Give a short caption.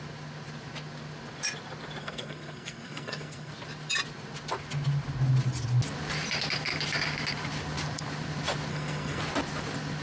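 Metal tools and small steel parts being handled at a milling machine: scattered sharp clinks and knocks.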